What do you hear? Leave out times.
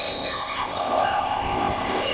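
Basketball game on a hardwood gym floor: sneakers squeaking on the court in short chirps and the ball bouncing, with players' voices in the hall.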